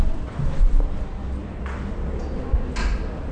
Calle Francisco Tomás y Valiente, Madrid, España - Main entrance of the faculty of Philosophy
It was recorded at the main entrance of the faculty of Philosophy. It can be heard people coming through the main doors, talking while they walk inside outside the faculty.
Recorded with a Zoom H4n.